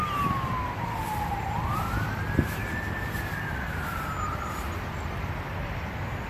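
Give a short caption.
An emergency vehicle siren wailing.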